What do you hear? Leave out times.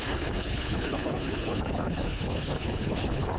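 Wind buffeting a riding cyclist's camera microphone, with road rumble, as the bicycle rolls along a road.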